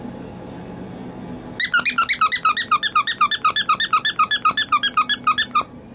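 Rubber squeaky toy squeezed rapidly: a fast, even run of sharp high squeaks, about eight or nine a second, starting about two seconds in and lasting about four seconds before stopping abruptly.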